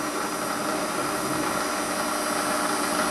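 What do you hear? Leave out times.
Warco WM180 bench lathe running with a steady mechanical hum made of several fixed tones, while a centre drill turning in its chuck is fed into an aluminium block. The sound slowly grows a little louder.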